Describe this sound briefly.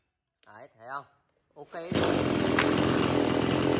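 Two-stroke petrol chainsaw with a 55 cm bar being revved.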